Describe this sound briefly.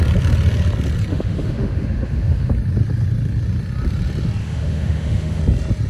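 Yamaha ATV engine running as the quad bike rides over sand, its pitch and loudness rising and falling with the throttle.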